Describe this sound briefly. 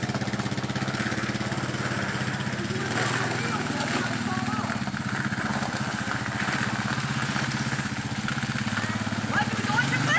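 ATV engine running steadily throughout.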